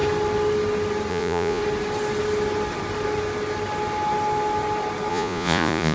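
Konica Minolta bizhub C754 multifunction printer running as it feeds a long sheet of banner paper through: a steady hum with a thin whine that shifts to a higher pitch about halfway, and a couple of clicks near the end.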